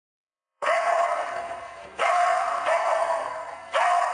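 A dog barking four times, starting about half a second in, each loud bark followed by a long echo in a large indoor hall.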